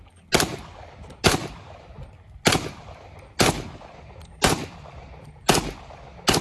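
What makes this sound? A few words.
pistol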